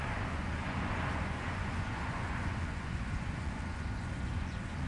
ERM fieldwork -Estonia mine soundscape
soundscape at the ESTONIA mine facility
Ida-Virumaa, Estonia, 2 July 2010